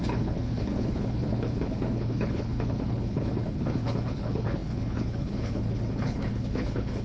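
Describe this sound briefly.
Caterpillar D11 bulldozer running under load, a steady low diesel drone with the steel tracks clanking and clattering.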